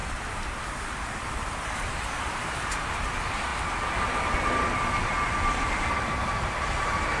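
Twin jet engines of an Airbus A321 airliner at takeoff power during climb-out: a steady roar with deep rumble, and a thin high whine that comes in about three seconds in and fades near the end.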